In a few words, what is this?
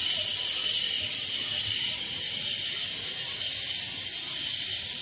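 wind-up toy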